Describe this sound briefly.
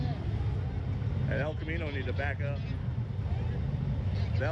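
Custom semi truck's diesel engine rumbling steadily as the truck rolls slowly in.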